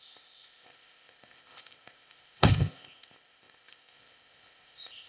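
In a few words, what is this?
wood splitting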